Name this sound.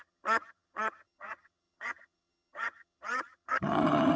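duck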